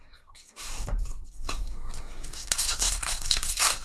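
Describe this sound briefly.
Trading-card pack wrappers crinkling and tearing as packs are ripped open and handled.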